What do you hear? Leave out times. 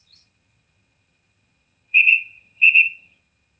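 Female common quail calling, the call used to draw quail in hunting.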